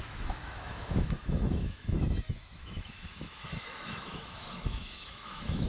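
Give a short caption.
A rake of railway passenger coaches rolling past on the track, with heavy gusts of wind buffeting the microphone.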